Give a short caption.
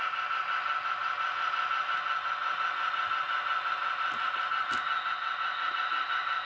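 Roco VT 37 Regioshuttle HO-scale model diesel railcar running, a steady engine-like sound with a constant high whine.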